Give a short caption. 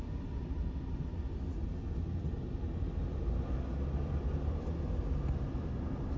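Steady low road and engine rumble inside a car cruising on a freeway.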